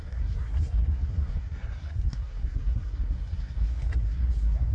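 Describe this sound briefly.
Wind buffeting the microphone, a loud, uneven low rumble, because the mic was turned the wrong way into the wind.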